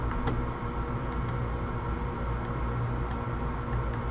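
Low steady hum with a few faint, scattered clicks.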